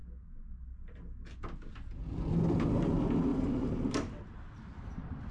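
Several light clicks, then a passenger door of a Škoda 03T6 Anitra tram working for about two seconds and shutting with a sharp clack, over the tram's steady low rumble.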